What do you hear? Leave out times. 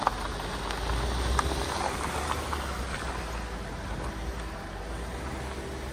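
Vehicle engine and road noise heard from inside the cabin while driving: a steady low rumble with a faint engine drone and occasional small knocks.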